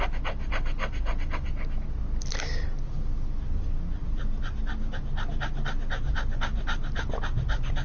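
Double broad steel nib of a Nahvalur Nautilus fountain pen scratching rapidly back and forth on paper while shading in a patch of ink, at about six to eight strokes a second. The strokes pause briefly a little over one and a half seconds in, with one short breath, then carry on.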